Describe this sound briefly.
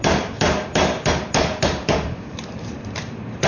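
Heavy metal meat bat tapping a chicken breast flat through cling film on a wooden chopping board.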